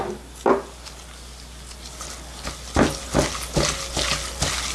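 A wooden spoon knocks twice against a ceramic mixing bowl, then a gloved hand tosses and squeezes blanched cabbage greens with sesame oil in the bowl, giving soft, irregular squishes and light thumps.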